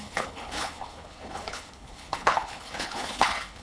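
Clear plastic accessory bags crinkling and rustling as they are handled, with louder crackles about two and a half and three and a half seconds in.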